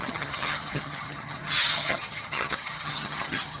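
A boxer-type dog breathing and snuffling close by as it noses at a stick, with one sharp tick about a second in.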